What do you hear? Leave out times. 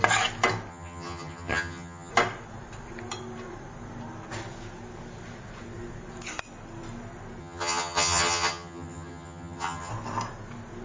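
A steel spoon clinking and scraping against a steel bowl as minced meat is mixed into its marinade.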